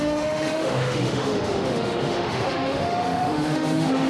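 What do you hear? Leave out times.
IMSA GTO race cars' engines revving and accelerating through a street-circuit corner, with several engine notes overlapping and rising and falling in pitch.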